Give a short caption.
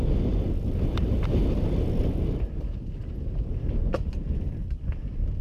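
Mountain bike rolling fast down rocky dirt singletrack, with heavy wind rumble on the microphone and the tyres crunching over dirt and stones. A few sharp clicks and rattles come from stones and the bike.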